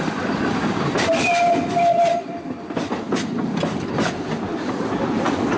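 Narrow-gauge steam locomotive running along the track with a rhythmic clatter and hissing steam. It gives a short whistle about a second in.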